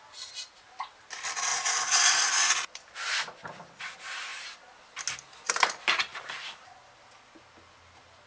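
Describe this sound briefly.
Knife blades cutting through thick 3 mm cowhide leather.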